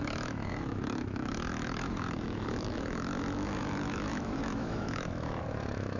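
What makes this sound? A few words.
motorcycle engine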